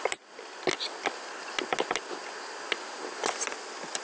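About a dozen sharp, irregularly spaced clicks of a computer mouse and keyboard as a spreadsheet is edited, over a faint background hiss.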